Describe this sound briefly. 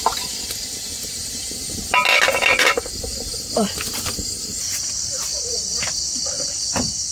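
Steady chorus of insects, a continuous high-pitched buzz.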